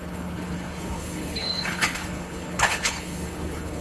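A single short, high beep from an Imarflex induction cooktop's touch controls as it is switched off, over a steady low hum. Two sharp knocks follow, about a second apart.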